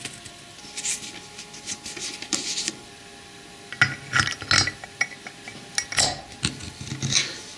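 Carburettor parts being fitted back together by hand: scattered light metallic clicks and clinks, the sharpest about six seconds in.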